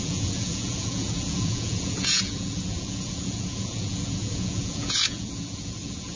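Handheld laser welder firing two short tack welds on 1 mm stainless steel, each a brief hissing burst about three seconds apart, over a steady low hum.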